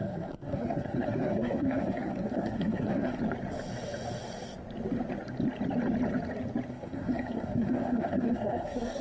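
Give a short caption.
A scuba diver breathing through a regulator underwater.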